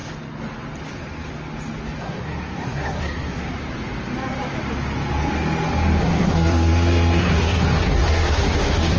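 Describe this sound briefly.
Road traffic passing on a town street.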